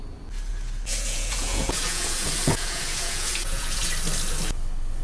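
Kitchen tap running into a stainless steel sink as a bowl is rinsed under the stream, starting about half a second in. A couple of short knocks sound partway through.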